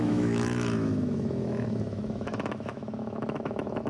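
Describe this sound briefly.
Two drag-racing motorcycles at full throttle, engine pitch climbing steadily as they accelerate down the strip.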